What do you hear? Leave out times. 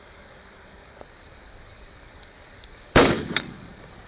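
A carbide bomb going off.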